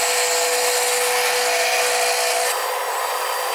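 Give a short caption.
Half-inch roughing end mill on a milling machine cutting into a metal tube.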